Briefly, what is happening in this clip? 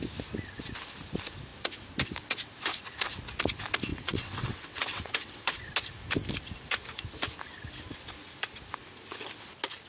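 Wood being chopped with a hand tool.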